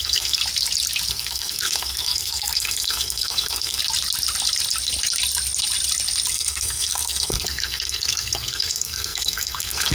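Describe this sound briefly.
Water trickling and splashing in a koi pond's bucket skimmer, heard as a dense patter of drips.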